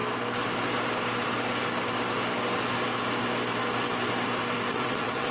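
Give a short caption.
Steady whirring hiss of a small electric fan running, with a constant low electrical hum underneath.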